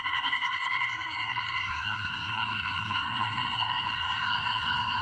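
Vehicle tyres spinning and squealing on asphalt in a tractor-versus-SUV tug-of-war, a steady high squeal with an engine running under load beneath it.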